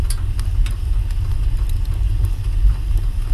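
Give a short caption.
Wood fire in a fireplace crackling.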